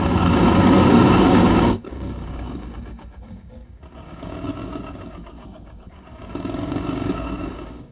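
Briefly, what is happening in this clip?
A series of separate monster roars and growls for a custom T-Rex/Godzilla hybrid creature, made by layering lion, tiger, leopard and dinosaur roar recordings. Each call cuts off abruptly.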